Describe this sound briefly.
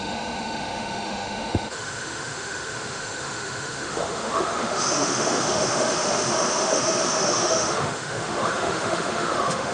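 Metal lathe cutting a screw thread on a steel hydraulic cylinder rod in repeated passes.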